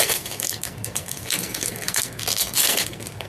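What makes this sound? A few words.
card pack wrapper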